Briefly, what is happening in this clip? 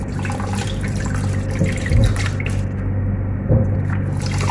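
Tap water running and splashing into a metal basin of whole fish in a stainless-steel sink as hands rinse them.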